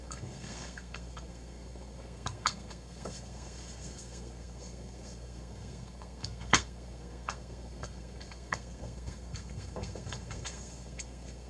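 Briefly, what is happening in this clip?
Small screwdriver and screws making scattered light clicks and taps as a graphics card's backplate screws are set and turned.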